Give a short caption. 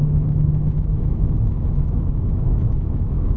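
Steady low rumble of a car cruising at highway speed, heard from inside the cabin: tyre and engine noise.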